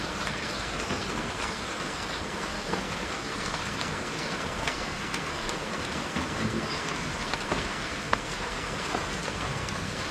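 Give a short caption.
Steady rain falling, with a few sharper drops or drips standing out now and then.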